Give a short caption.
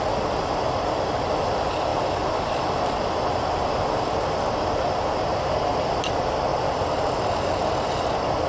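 Lathe running steadily while a hand-held turning tool cuts the spinning resin blank.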